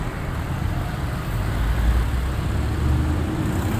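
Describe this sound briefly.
Steady street traffic noise of cars, minibuses and motorbikes passing.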